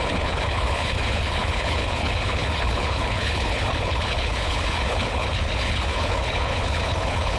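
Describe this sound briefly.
Freefall wind rushing past the skydivers and buffeting the microphone: a loud, steady roar with a heavy low rumble.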